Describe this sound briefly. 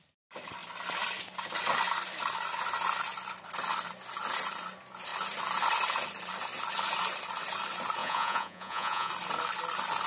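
Chain block's chain rattling and clinking in a dense run of small clicks, taking the weight of a truck engine as it is lowered into a boat's hull.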